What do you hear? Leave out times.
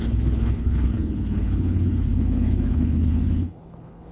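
Mercedes-Benz G-Class engine pulling steadily under load, heard close up from the vehicle's side as it climbs a steep off-road ramp.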